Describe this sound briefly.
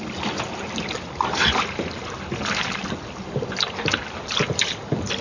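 A dog wading through shallow water, its legs and body sloshing and splashing in irregular strokes.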